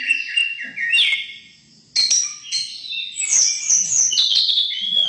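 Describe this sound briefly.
Orange-headed thrush singing loudly: a fast, varied run of whistled phrases, slurred glides and chattering trills.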